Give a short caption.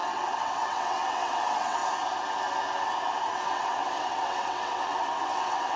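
Hockey arena crowd roaring and cheering after the home team's winning goal.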